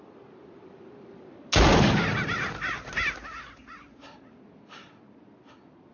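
A single gunshot about one and a half seconds in, followed by crows cawing: a burst of overlapping caws, then separate caws about every second, fading away.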